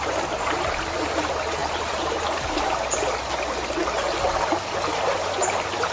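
Steady rush of water flowing through a concrete irrigation channel.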